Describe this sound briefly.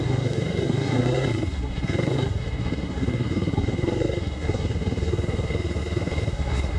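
Off-road vehicle engine running steadily, rising in revs a few times.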